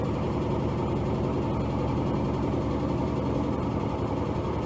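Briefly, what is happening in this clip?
Hotpoint Aquarius WMA54 washing machine running a spin with a brick in the drum: a steady motor whine and drum rumble.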